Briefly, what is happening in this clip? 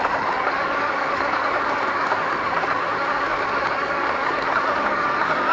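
Radio-controlled monster truck driving over gravel, heard from its onboard camera: a steady motor and gear whine that rises and falls with the throttle.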